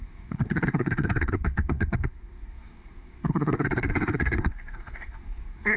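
Mallard duck call blown close by: two long runs of rapid chatter, then five quick, loud quacks near the end, calling to ducks over the decoys.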